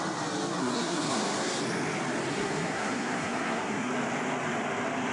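A pack of winged dirt-track sprint cars with V8 engines running together, a loud steady engine drone, swelling slightly about a second or two in as the field passes nearest.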